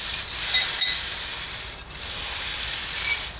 Soundscapes > Urban
Pieces of metal wrapped in plastic brushed against a concrete floor. Recorded with a Zoom h1n.